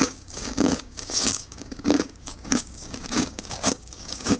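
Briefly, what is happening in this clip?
Powdery freezer frost crunching in quick repeated crisp crunches, with a brief break a little before the midpoint.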